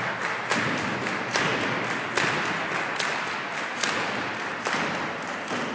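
Spectators clapping in a steady rhythm, about one clap every second, over a general hall noise that fades steadily away.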